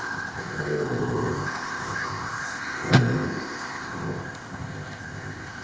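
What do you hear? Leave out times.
Stock UAZ-469's engine revving up and down as it drives through mud and water, with a high whine rising and falling along with the revs.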